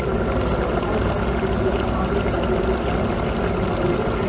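Egg curry simmering in a pot, bubbling steadily with many small bubbles popping.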